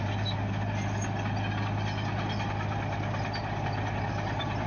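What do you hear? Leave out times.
Heavy diesel engine of earthmoving machinery running hard.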